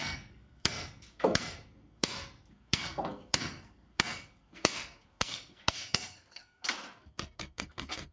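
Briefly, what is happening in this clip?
Hammer blows on a steel tube driving a tapered roller bearing down onto a lathe spindle: about ten heavy, ringing strikes.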